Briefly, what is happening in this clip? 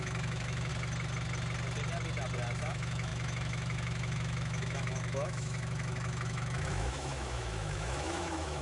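Daihatsu Taft GT's four-cylinder diesel engine idling steadily and crisply, a healthy-sounding idle.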